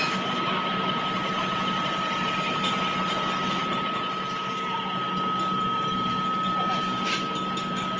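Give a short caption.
Large metal lathe running with a steady hum and a constant high whine while sandpaper is held against a spinning metal sleeve, with a few sharp clicks along the way.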